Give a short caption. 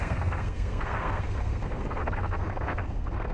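Taiwan Railway R100-class diesel-electric locomotive passing close.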